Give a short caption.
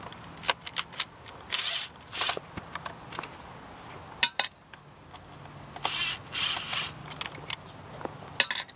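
Hand work on engine parts: irregular clicks and knocks from tools and plastic components being handled, with short bursts of scraping in between.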